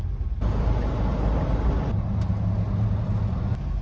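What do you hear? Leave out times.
Car cabin noise while driving: a steady low rumble of engine and road.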